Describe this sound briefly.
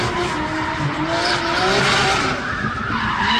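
Car engines revving up and down in a wavering pitch, with tires skidding on asphalt as the cars are driven hard through a street-racing stunt.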